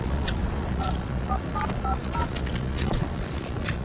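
Touch-tone telephone being dialed: a quick run of about six short two-note keypad beeps, followed by a sharp click about three seconds in.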